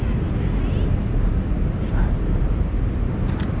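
Outdoor city ambience: a steady low rumble with a light hiss over it, and a couple of brief clicks about three and a half seconds in.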